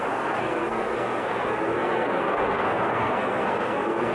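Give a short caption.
Gale-force wind and breaking lake waves.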